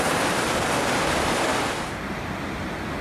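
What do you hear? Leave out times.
Ocean surf breaking on a sandy beach, a steady wash of noise.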